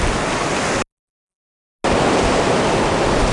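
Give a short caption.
Ocean surf washing on a beach, with wind buffeting the microphone.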